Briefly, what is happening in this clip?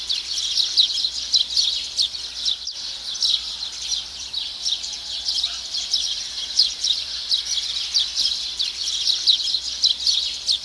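A dense, unbroken chorus of rapid high chirping from many small birds.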